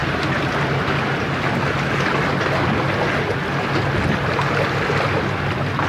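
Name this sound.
waves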